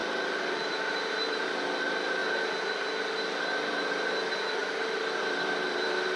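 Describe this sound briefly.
Hoover upright vacuum cleaner running steadily with a high whine as it is pushed over a floor mat.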